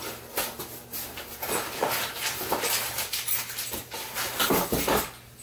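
A cardboard box and parts being handled on a desk: scattered rustles and light clicks, with two louder knocks a little past four seconds in.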